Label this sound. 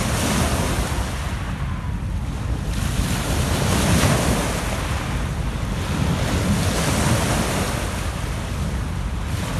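lake waves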